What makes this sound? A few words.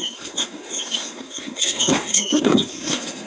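bird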